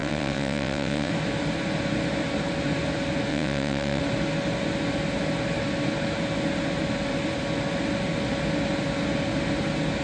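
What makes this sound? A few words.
electric locomotive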